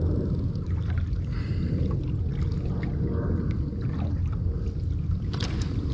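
Wind buffeting the microphone and water lapping against a small skiff's hull, a steady low rumble, with a few light clicks and knocks about five and a half seconds in.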